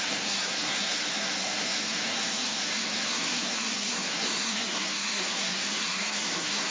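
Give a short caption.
Steam locomotive moving slowly alongside the platform with a steady, loud hiss of steam and no clear exhaust beat.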